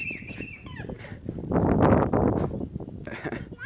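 A young child's high-pitched squeal, held for about a second at the start with a wavering pitch, followed by fainter noisy sounds and a couple of short high cries near the end.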